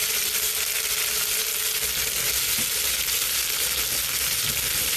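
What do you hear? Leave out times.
Eggs frying in oil in a skillet: a steady, unbroken sizzle.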